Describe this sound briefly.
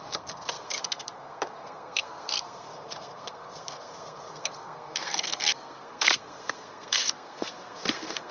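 Steel bricklaying trowel scraping and knocking against wet mortar in short, irregular strokes as mortar is scooped from a tub and spread along the bed of the brickwork.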